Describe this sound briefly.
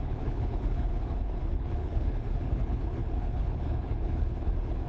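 Loud, steady cockpit noise of a Cessna 172 Skyhawk gliding on approach with its engine at idle: the idling engine and windmilling propeller drone under a rush of airflow, with no change in power.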